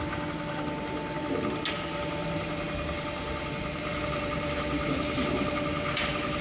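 Jones & Shipman cylindrical grinder running with its hydraulic system switched on: a steady electric hum holding a few constant tones. Two short sharp clicks, about two seconds in and again near the end.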